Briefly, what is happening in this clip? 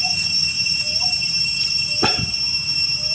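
Night insects trilling steadily in several high tones.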